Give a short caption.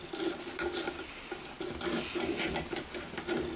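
Steel gear puller being fitted by hand onto an electric motor's shaft end: metal clinking, scraping and light irregular clicks as its jaws and screw are positioned.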